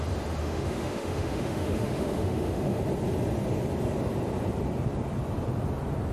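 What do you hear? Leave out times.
Ocean surf.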